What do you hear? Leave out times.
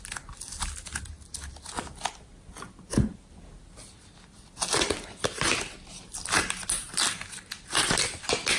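Hands squeezing, tearing and kneading soft modelling clay and handling thin plastic cups: irregular crinkling, tearing and sticky crackling.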